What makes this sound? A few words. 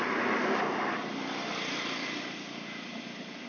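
background noise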